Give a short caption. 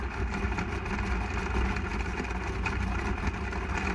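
A 360 sprint car's V8 engine running at racing speed, heard from onboard the car: a loud, steady drone.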